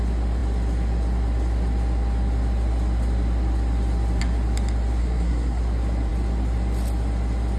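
A steady low mechanical hum, with a few faint light clicks about four seconds in and again near the end.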